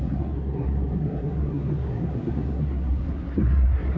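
Steady low rumble and rushing noise of a raft water-slide ride at the top of its drop, with wind buffeting the microphone, growing a little louder near the end.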